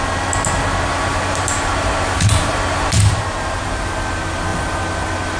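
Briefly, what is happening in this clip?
Scattered clicks of a computer keyboard and mouse: a few light ticks.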